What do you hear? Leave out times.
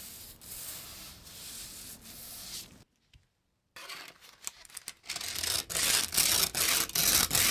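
A power tool's motor runs with a steady whine whose pitch wavers and dips under load.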